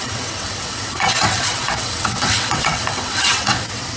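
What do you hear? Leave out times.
Paratha frying in oil in a nonstick pan with a steady sizzle, while a spatula scrapes and taps against the pan as the flatbread is lifted and flipped.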